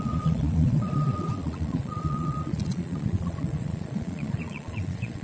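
A vehicle's reversing alarm beeping on one steady pitch about once a second, stopping about two and a half seconds in, over a low rumble. A few short high chirps come near the end.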